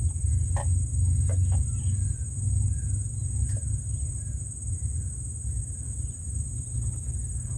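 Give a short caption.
Insects trilling in one continuous, steady high-pitched drone, over a low rumble and a few faint clicks.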